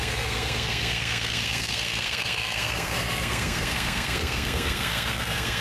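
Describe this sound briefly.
Farmtrac 6060 tractor's diesel engine running steadily under heavy load as it pulls two disc harrows through the soil.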